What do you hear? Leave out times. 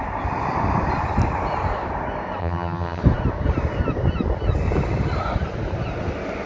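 Outdoor wind buffeting the microphone.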